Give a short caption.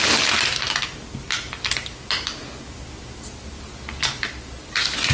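Razor blade of a bread lame scoring the floured skin of a sourdough loaf.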